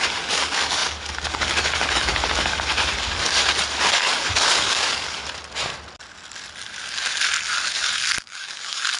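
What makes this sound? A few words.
dry leaves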